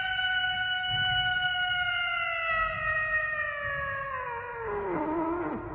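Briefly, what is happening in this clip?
A domestic cat's long, drawn-out yowl: one continuous call that slowly falls in pitch.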